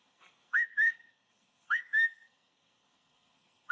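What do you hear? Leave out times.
Indian ringneck parakeet whistling.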